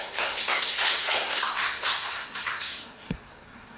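Audience applauding, dying away about three seconds in, followed by a single sharp knock.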